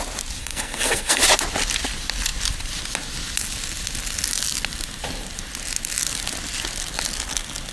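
Campfire of split firewood and sticks crackling, with a dense run of crackle about half a second in and a few sharp pops scattered after it.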